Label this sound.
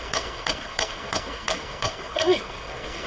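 striking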